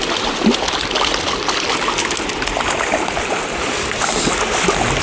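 Steady rushing of flowing river water, scattered with many small, sharp clicks and ticks.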